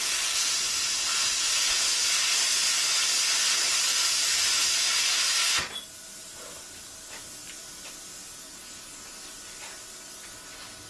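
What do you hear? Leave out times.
Plasma cutter cutting quarter-inch steel plate.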